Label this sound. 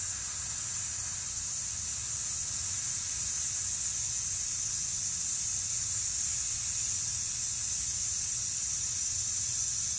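hissing breath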